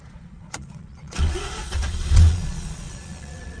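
Mazda RX-8 rotary engine warm-starting: a click, a short burst of starter cranking, then the engine catches with a brief rev flare and settles into a steady idle. It fires on the first turn of the key, which the owner puts down to compression that tested near perfect.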